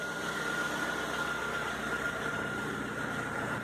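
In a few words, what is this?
car engine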